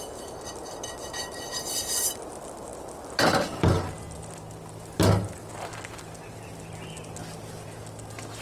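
Metal cookware being handled at a camp stove: a frying pan rubbed and rattled, then three sharp clanks in the middle as cookware is set down, the last the loudest.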